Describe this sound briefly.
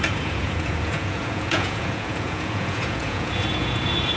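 Food frying in oil in a metal pan while it is stirred with a spatula.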